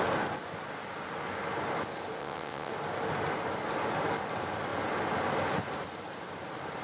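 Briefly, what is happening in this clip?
Road noise inside a moving car driving in the rain: a steady rush of tyre and rain noise that swells and eases.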